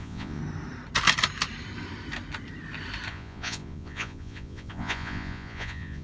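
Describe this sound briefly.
A cat meowing with thin, high, falling calls several times, over light clicks and taps from handwork at a workbench and a steady low hum.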